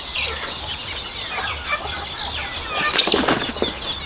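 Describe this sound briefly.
A flock of chickens clucking and calling steadily.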